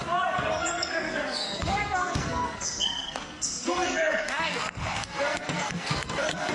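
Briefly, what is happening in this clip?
Basketball bouncing and being dribbled on a gym's hardwood floor, mixed with the shouts of players and spectators, all echoing in a large hall.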